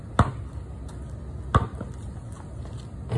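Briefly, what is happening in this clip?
Basketball bouncing on a concrete driveway.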